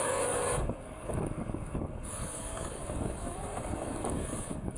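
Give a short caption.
A tracked John Deere-style forestry harvester's diesel engine and hydraulics running steadily while its processing head grips, feeds and cuts pine stems.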